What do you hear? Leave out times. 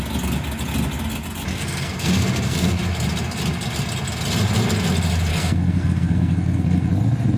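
A big engine running with a deep, steady rumble and small rises in revs.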